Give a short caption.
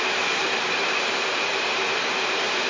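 A wall-mounted air conditioner running: a steady whir and hiss with a faint, constant high whine.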